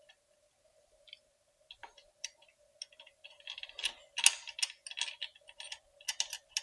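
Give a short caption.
Scattered light metallic clicks and taps of small hardware being handled and fitted while the axle parts of an e-bike's rear hub motor go back on: washers, nuts and bracket.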